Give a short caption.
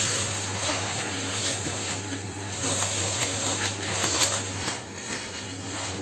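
Wrapping paper rustling and crinkling with small crackles as hands fold and gather it around a flower bouquet, over a low steady hum.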